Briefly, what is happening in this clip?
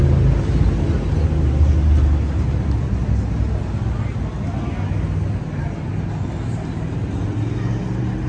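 Downtown street traffic.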